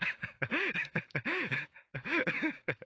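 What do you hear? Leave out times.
A man laughing heartily.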